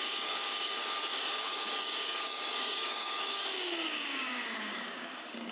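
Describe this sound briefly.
Electric hand mixer running, its beaters whisking eggs and batter in a glass bowl.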